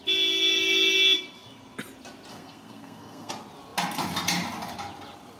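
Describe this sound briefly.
A horn sounds two long, steady blasts.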